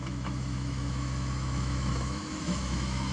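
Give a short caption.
CAT 305.5E2 mini excavator's diesel engine running steadily as it digs.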